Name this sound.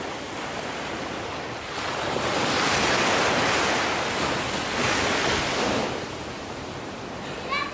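ocean waves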